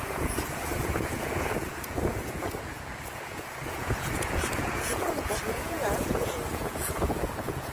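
Wind buffeting the microphone: a steady rumbling hiss.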